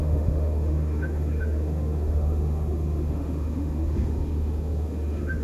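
Steady low outdoor rumble, with a few faint high chirps: two about half a second in and one near the end.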